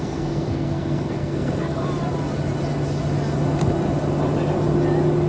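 Cabin sound of a Boeing 737-800's CFM56 turbofan engines as the jet taxis onto the runway: a steady hum with two low tones over a rumble, getting gradually louder as the pitch steps up slightly near the end.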